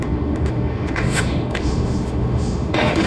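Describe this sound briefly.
3D-printed plastic parts being handled and fitted together on a tabletop: a few light clicks.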